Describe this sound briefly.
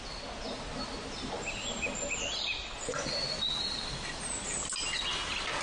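Pastry brush spreading grease around the inside of a metal springform cake tin.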